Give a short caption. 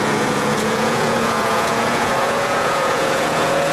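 Nissan Patrol off-roader's engine running under load as it drives past through mud, its revs rising and falling.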